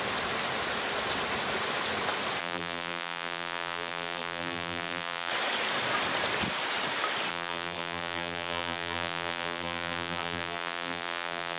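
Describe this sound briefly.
Steady rush of flowing water, like a mountain stream, with no break.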